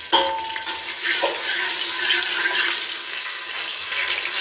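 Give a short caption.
Whole spices (bay leaves, cloves, cardamom, cinnamon) sizzling steadily in hot oil in an aluminium pressure cooker.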